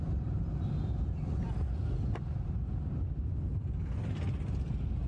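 Steady low rumble of wind on the microphone and vehicle running noise while riding along a road, with one sharp click a little under two and a half seconds in.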